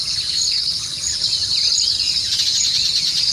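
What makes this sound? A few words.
insects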